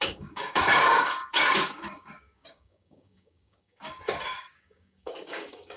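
Cookware clattering at the stove as diced potatoes are tipped from a bowl into a soup pot: a long, loud clatter lasting nearly two seconds, then two shorter metal knocks of the pot and lid near the end.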